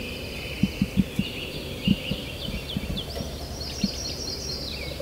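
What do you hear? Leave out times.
Spring chorus of several songbirds singing and calling over one another: high chirps, trills and quick runs of notes, with a steady low hum underneath.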